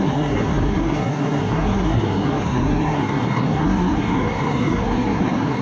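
Steady mechanical hum and hiss with a faint high whine, holding an even level throughout.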